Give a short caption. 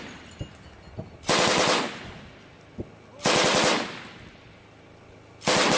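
Close, loud bursts of automatic weapon fire: five short bursts of rapid shots, the first two back to back.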